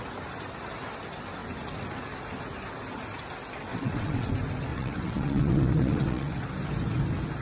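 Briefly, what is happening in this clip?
Thunderstorm: steady rain with thunder rumbling.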